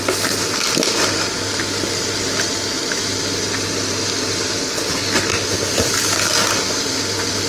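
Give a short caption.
Liquid bubbling in a stainless saucepan on an electric hob, with a steady hiss.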